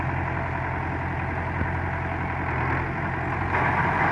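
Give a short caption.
Belarus 510 tractor's diesel engine running steadily under load as it pulls a cultivator through a flooded rice paddy.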